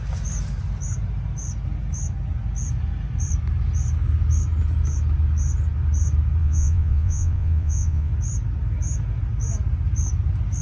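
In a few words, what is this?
cricket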